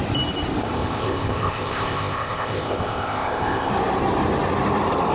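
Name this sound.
vehicle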